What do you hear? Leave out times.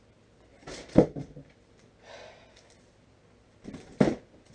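Cardboard packaging being handled as a boxed item is pulled out of a shipping box.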